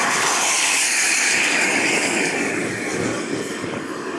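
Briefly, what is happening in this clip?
Jet Italia Atom 250 turbine of a model F-16 jet, a loud rushing whine as it makes a fast low pass.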